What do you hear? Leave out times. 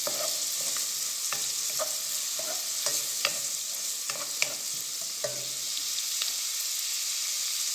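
Chopped onion and garlic sizzling in clarified butter in a pot.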